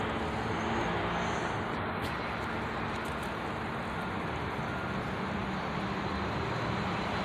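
Steady hum of distant road traffic, an even wash of noise with a faint low drone.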